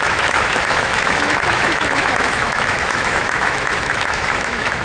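Audience applauding, a dense patter of many hands clapping that starts to die down near the end.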